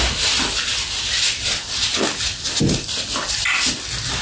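Close-up mouth sounds of a person biting and chewing crunchy raw green carabao mango, with a few sharper crunches in the second half.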